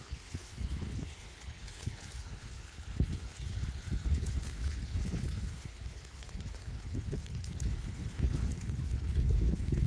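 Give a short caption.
Wind buffeting the microphone in uneven gusts.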